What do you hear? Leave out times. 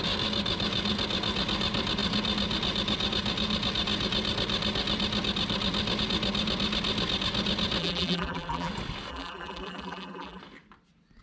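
Fiat 480 tractor's three-cylinder diesel being turned over on the electric starter with its injector lines cracked open to bleed air from the fuel system, not catching.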